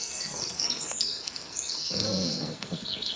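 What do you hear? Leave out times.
Small songbirds singing: repeated fast, high trills that step down in pitch.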